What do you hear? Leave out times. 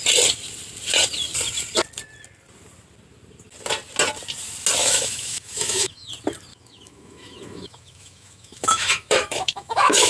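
Chickens clucking on and off, among scattered short knocks and scrapes.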